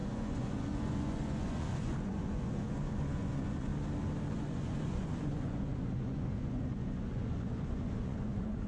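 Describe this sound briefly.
Opel Kadett GT/E historic race car's engine under hard racing, heard from inside the stripped cockpit. The revs climb and drop over and over with the gear changes.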